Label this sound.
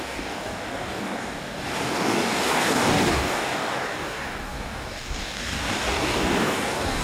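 waves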